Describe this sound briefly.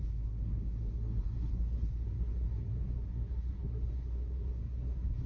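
Idling car engine heard from inside the cabin as a steady low rumble, at about 716 rpm with the vehicle stationary.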